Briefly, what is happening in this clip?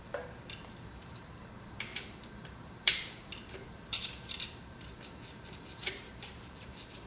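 Scattered light metallic clicks and scrapes of a feeler gauge being slid into the valve clearance at a tappet adjuster of a Honda 250 engine, rechecking the lash after the lock nut was retorqued.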